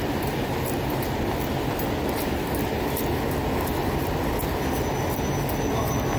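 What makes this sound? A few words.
footsteps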